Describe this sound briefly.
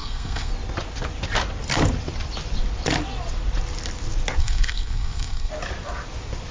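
A handful of sharp knocks and clicks.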